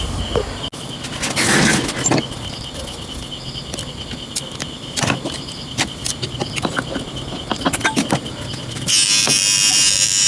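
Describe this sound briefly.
Scattered light clicks and taps of parts and wires being handled.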